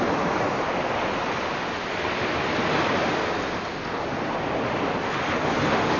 淺水灣, 三芝區, New Taipei City - Big Wave
Big Wave, Sound of the waves
Zoom H2n MS+H6 XY